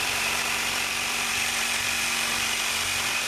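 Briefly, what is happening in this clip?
Corded reciprocating saw running continuously, cutting through rough-sawn lumber.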